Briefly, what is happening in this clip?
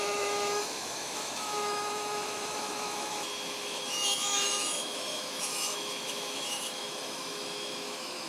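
Plunge router with a guide bush cutting a circular recess into a plywood block, its motor holding a steady whine that comes and goes as the bit bites the wood.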